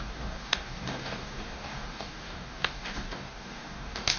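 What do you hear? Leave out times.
Plastic back cover of a Samsung Galaxy J1 Mini being pressed onto the phone, its edge clips snapping into place in a series of sharp clicks.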